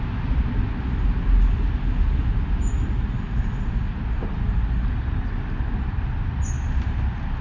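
Narrowboat engine running steadily as the boat cruises slowly: a constant low rumble.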